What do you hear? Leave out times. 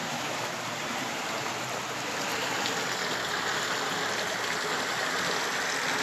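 Water rushing and splashing through a mill's metal paddle water wheel: a steady hiss of falling water that shifts in tone a few times.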